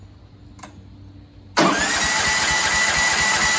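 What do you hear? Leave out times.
Skid steer loader's engine running steadily.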